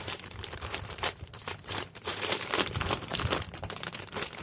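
Clear plastic bag crinkling and crackling in irregular bursts as hands pull and twist it open.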